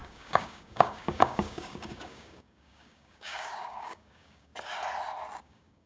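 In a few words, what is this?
knife chopping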